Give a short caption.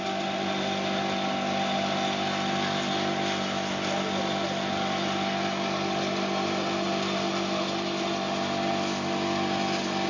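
Leaf chopper-grinder machine running steadily at constant speed, shredding leaves.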